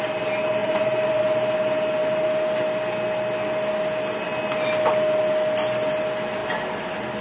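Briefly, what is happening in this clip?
Steady machinery hum aboard a ship with a constant high whine over it, heard from inside the wheelhouse behind glass.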